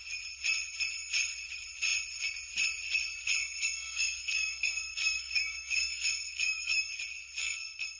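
Sleigh bells shaken in a steady rhythm, about three shakes a second, dying away near the end.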